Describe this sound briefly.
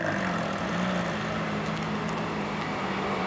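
Sports car engines running in slow traffic.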